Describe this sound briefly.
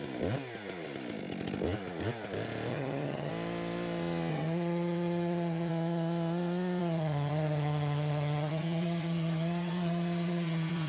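Stihl two-stroke chainsaw revved up to full throttle and cutting through a log with a freshly sharpened chain, the engine pitch sagging and recovering as the chain bites.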